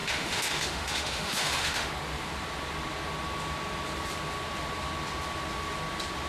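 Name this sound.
plastic bag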